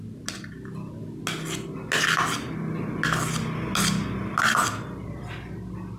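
A metal spoon clinking and scraping against a small bowl and serving plate as diced cucumber is pushed out onto grated beetroot: a string of sharp clicks, loudest in pairs about two and four and a half seconds in, over a low steady hum.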